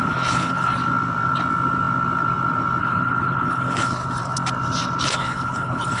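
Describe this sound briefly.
Steady machine hum with a thin high whine, like a small motor running.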